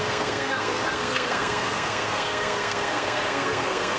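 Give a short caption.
Indistinct chatter of voices over the steady noise of street traffic.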